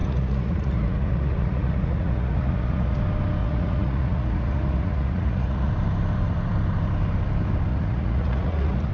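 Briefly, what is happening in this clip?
Massey Ferguson 420's 3.3-litre three-cylinder diesel engine running steadily under load, pulling a two-furrow mounted plough through the soil.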